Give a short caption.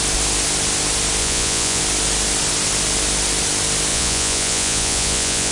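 Steady hiss with a low, even hum underneath: the noise floor of an old camcorder recording.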